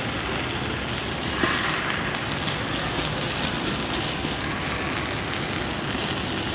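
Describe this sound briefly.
Prawns frying in butter and garlic on an electric grill plate, a steady sizzle with a couple of small pops.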